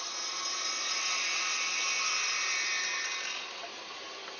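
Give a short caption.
Table saw running steadily, its blade taking a shallow cove-cutting pass, raised about another 1/16 inch, as a wooden block is pushed across it at an angle.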